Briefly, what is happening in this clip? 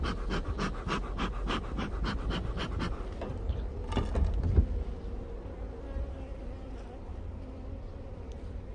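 Honeybees buzzing in a steady hum over an opened hive.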